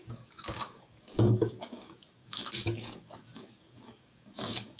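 A few separate crunches and clicks from a chips packet being opened and the chips handled and bitten, the loudest a sharp knock about one and a half seconds in.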